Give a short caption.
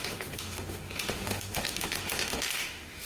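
Hand tools at work on a dirt bike being taken apart: scattered metal clinks and knocks.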